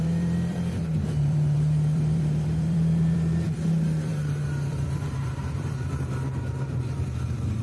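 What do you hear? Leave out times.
Lada 2107's 2.0-litre Fiat four-cylinder engine under hard driving, its revs rising and falling repeatedly as it accelerates and lifts off.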